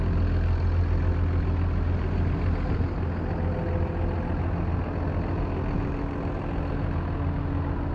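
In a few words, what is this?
chain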